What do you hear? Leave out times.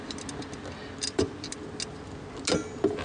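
Locking pliers (vice grips) clamped on a 1996 Ford Mustang's parking brake cable clinking and clanking against the lever mechanism as the cable is tugged: about five sharp metal clanks.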